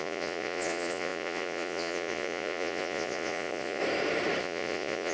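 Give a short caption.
Outdoor woodland ambience: a steady hiss with faint, scattered high bird chirps.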